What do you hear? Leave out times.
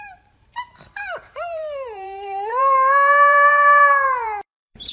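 A fluffy husky-type puppy gives a few short yips.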